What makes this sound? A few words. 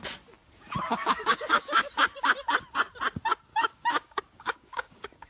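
laughter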